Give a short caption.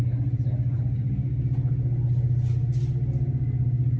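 Diesel locomotive of a commuter train pulling out, a steady low engine drone with a fast throb.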